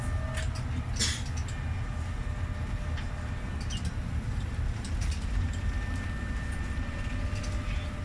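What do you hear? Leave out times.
GEC-Alsthom TFS tram running on its rails, heard from the driver's cab: a steady low rumble with a faint steady whine above it, and a few short knocks from the wheels along the way.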